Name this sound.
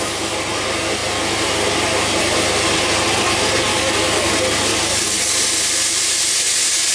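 steam locomotive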